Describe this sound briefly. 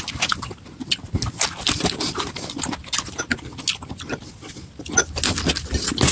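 A person chewing and biting into vegetable spring rolls (lumpiang gulay): quiet, irregular mouth clicks and crunches.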